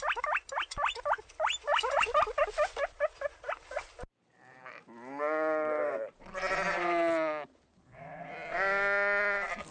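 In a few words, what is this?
farm animals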